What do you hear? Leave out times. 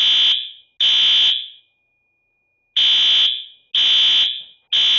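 Fire alarm sounding the temporal-three evacuation pattern.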